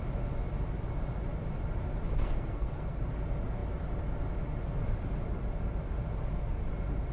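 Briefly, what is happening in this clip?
Steady road noise inside a car cruising on a wet expressway: a low rumble of tyres and engine.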